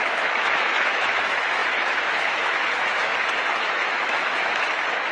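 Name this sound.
applause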